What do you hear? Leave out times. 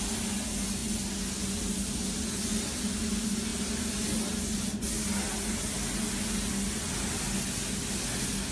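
Compressed-air paint spray gun hissing steadily as it sprays automotive paint onto a car body, with a steady low hum underneath.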